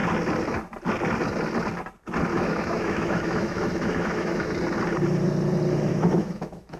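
Cuisinart food processor with its metal blade chopping pieces of chocolate, loud. It is switched on and off a few times with short breaks, then runs continuously for about four seconds and stops near the end.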